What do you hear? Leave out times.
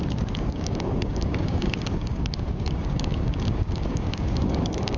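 Steady wind rumble buffeting a GoPro's microphone while riding, with a dense patter of raindrops ticking on the camera housing.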